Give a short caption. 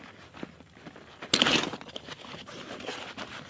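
Hands rummaging in a nylon pack: fabric and webbing rustling with scattered sharp clicks.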